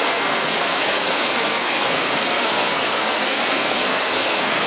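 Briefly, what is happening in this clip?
Waterfall pouring over rock into a plunge pool: a steady, even rush of falling water, mostly hiss with little low rumble.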